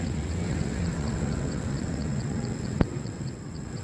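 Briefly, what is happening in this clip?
Outdoor ambience.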